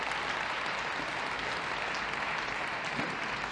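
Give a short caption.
Crowd applauding steadily after a point in a table tennis match.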